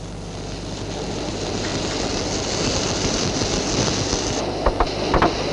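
Steady construction-site noise with a high hiss, which cuts off abruptly near the end. Then several sharp hammer blows on steel follow in quick succession.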